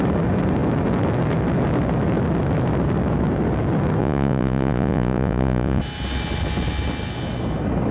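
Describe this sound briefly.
Thruster TST microlight's engine and propeller running loud and steady, heard from inside the open cockpit with wind rushing past the microphone.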